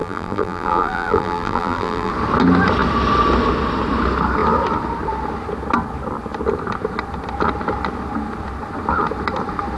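Wind rushing over a hang glider and its wing-mounted camera in flight, with a faint wavering whistle and two sharp knocks, about two and a half and five and a half seconds in.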